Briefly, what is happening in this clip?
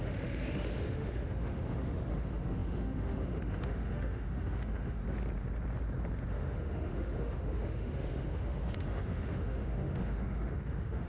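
Motorcycle engines running in a large motorcycle parade, a steady low rumble.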